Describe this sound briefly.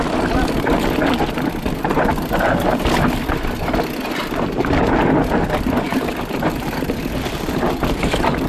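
Mountain bike riding down a dirt trail: tyres rolling over rough ground with frequent knocks and rattles, loudness surging and dipping unevenly, and wind rushing on the microphone.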